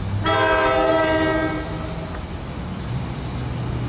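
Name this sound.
train horn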